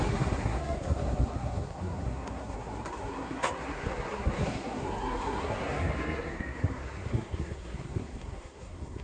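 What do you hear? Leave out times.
Road traffic noise.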